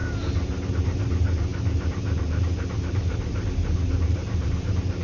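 Mother German Shepherd panting quickly and evenly over a steady low hum, with one faint short squeak at the very start.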